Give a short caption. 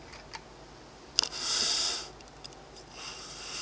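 Handling noise from a handheld camera: a few light clicks and two short hissy rubbing rushes.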